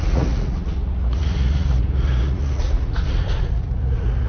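Steady low mechanical drone, like an idling engine, with breathing close to the microphone and a few light knocks and rustles as moving blankets are handled and counted inside an empty trailer.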